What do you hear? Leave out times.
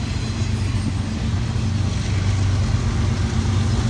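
Two BNSF diesel-electric locomotives on a double-stack container train going by close.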